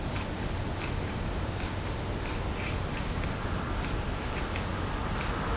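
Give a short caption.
A fountain-pen nib scratching across paper in many short, quick strokes as lines are hatched, with a steady low hum underneath.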